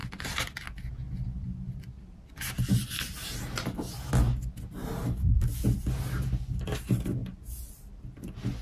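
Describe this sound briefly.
Two-colour origami paper being handled and folded: irregular rustling and crinkling as the sheet is slid on a wooden table, flipped and creased, with sharp crackles where the folds are pressed flat. A faint steady low hum runs underneath.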